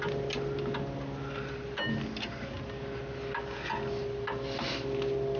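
Scattered light metallic clicks and taps, with one louder knock about one and a half seconds in, as a G-clamp is worked on a rear brake caliper to push the piston back into its bore.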